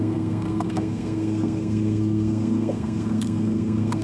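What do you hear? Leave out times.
A steady engine hum that holds one pitch throughout, with a few faint clicks scattered through it.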